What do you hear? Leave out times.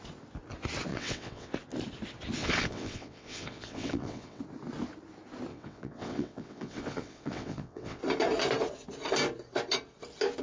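Sheets of paper rustling and being handled against a front door.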